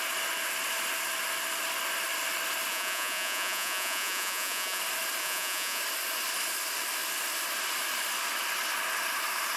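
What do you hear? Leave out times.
Turbine engine and twin rotors of a large RC Boeing Vertol CH-46 tandem-rotor scale helicopter running with a steady loud whine.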